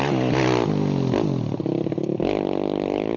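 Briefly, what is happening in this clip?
Rally motorcycle engine revving hard under way, its pitch repeatedly climbing and dropping with throttle and gear changes.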